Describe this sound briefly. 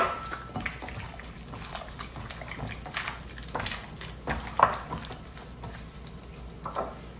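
Gloved hands squelching and kneading flour-coated chicken pieces in a wet batter in a glass bowl, with water poured in and small clinks against the glass.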